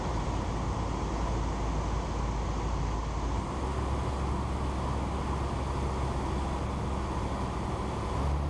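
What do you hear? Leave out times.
Ikarus C42 microlight's engine and propeller droning steadily in cruise, heard from the cockpit with wind rush over the airframe.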